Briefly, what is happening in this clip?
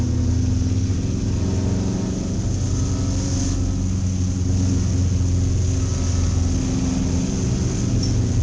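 Dirt-track stock car's engine heard from inside the car, running under light throttle.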